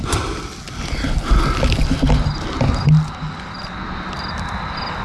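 Camping gear being handled and set down: a few scattered knocks and clunks, the loudest about two and a half seconds in, then quiet handling.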